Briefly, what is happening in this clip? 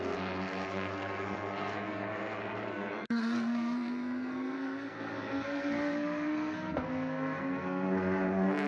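Racing cars' engines at speed on a circuit, several pitches at once rising and falling as the cars accelerate and shift, with a few sharp cracks between.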